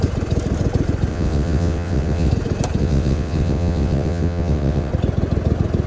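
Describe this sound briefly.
Outboard motor running steadily as a small aluminium fishing boat moves across the water.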